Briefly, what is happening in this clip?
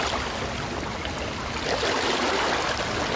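Gentle ocean waves breaking and washing up a beach.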